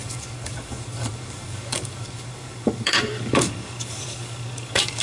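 Sharp clicks and light metallic taps as the thin sheet-metal bottom cover of a CD-ROM drive is handled and worked loose. They come in a few small clusters, the loudest about three seconds in and near the end, over a steady low hum.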